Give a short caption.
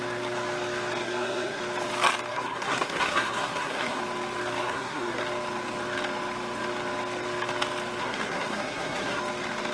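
Electric juicer running with a steady motor hum as it presses fruit and vegetables.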